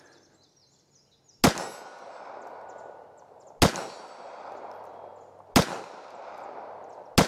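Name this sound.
pistol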